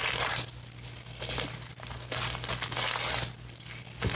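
Hands stretching and kneading fluffy diaper-polymer cloud slime, which crackles and tears in bursts. The loudest bursts come at the very start and again about three seconds in.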